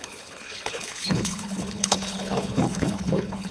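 Steady low hum of a small boat's motor, starting about a second in.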